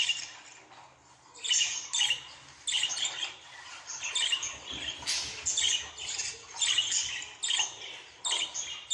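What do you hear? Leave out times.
Budgerigar chatter: a quick, continuous run of high chirps, warbles and squawks with brief pauses.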